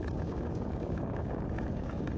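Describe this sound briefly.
Wind buffeting the action camera's microphone while riding a bicycle, a steady loud rumble that is heaviest in the low end.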